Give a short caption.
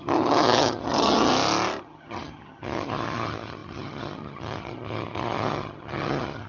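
A car doing donuts: the engine revs up and down over and over while the spinning rear tyres skid and squeal on the pavement, making tyre smoke.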